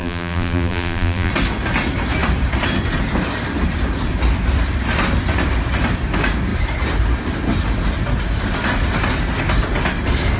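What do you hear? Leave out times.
Freight train of open-top coal hopper cars rolling past: a steady rumble of steel wheels on rail, with frequent clicks as the wheels cross rail joints.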